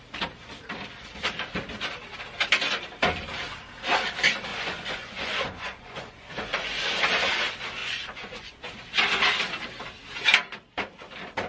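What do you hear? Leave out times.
Round sheet-metal heating ducts being worked loose and pulled down from ceiling joists: repeated scraping and rubbing of thin metal pipe.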